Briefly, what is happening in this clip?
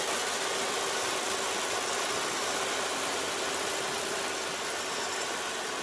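Kubota ER470 four-row combine harvester's diesel engine running steadily under harvesting load, a dense steady mechanical noise with a faint hum running through it.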